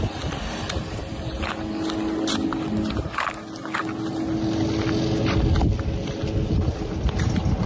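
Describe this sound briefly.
Outdoor street ambience dominated by wind buffeting a handheld microphone, rumbling in irregular gusts.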